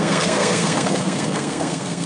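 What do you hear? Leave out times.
Water splashing and trickling as a Dalmatian swims.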